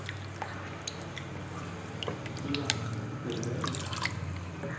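Palm-flour water being scooped with a plastic ladle and poured back through a cotton cloth into a pot to strain it: splashing and dripping, with scattered light clicks.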